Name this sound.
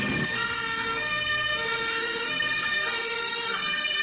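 ambulance siren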